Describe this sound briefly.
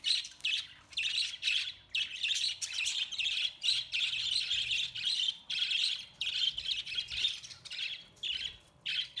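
A flock of budgerigars chattering and squawking.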